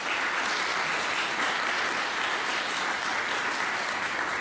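An audience applauding: many people clapping together, steadily and loudly.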